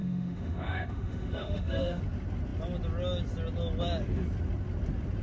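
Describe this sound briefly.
Ford 6.0 Power Stroke V8 turbodiesel pulling hard under throttle, heard from inside the cab.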